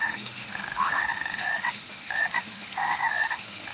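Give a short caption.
A chorus of frogs croaking, many calls repeating and overlapping without a break.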